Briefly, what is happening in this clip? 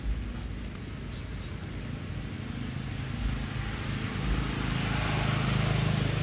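Outdoor ambience.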